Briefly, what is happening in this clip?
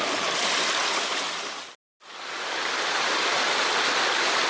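Shallow stream running over rocks, a steady rush of water.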